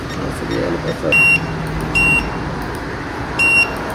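Handheld card payment terminal (Geidea, mada) beeping three times during a card payment: short high beeps about a second apart, the last as the card is placed on it.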